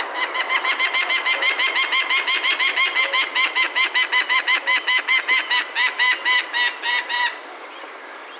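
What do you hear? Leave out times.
Peregrine falcon giving its harsh cacking call, a rapid run of repeated 'kak' notes.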